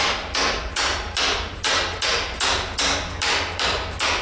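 Hammer blows driving a shim in, a steady run of sharp strikes at about two to three a second.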